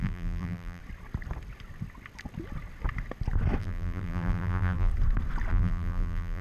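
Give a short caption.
Underwater sound as picked up by a submerged camera.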